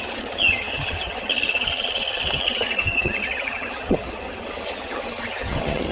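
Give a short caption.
Steady night-time chorus of crickets and other insects: a high, evenly pulsing buzz.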